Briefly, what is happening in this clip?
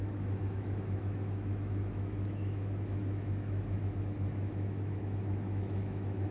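A steady low hum with faint higher overtones, unchanging throughout, with a few faint ticks.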